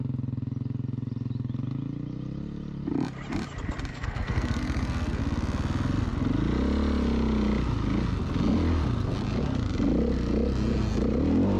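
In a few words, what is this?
motorcycle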